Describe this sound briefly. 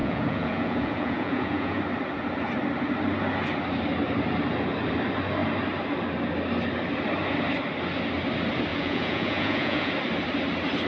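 Diesel engine of a Plasser India track maintenance machine running steadily at close range, a continuous loud mechanical drone.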